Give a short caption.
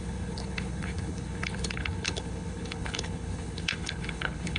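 Cats chewing and crunching their food: irregular sharp crunches and clicks over a low steady background rumble.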